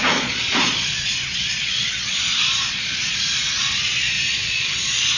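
Small battery-powered facial hair remover buzzing steadily as it is run over the upper lip, its high whine wavering slightly as it presses on the skin.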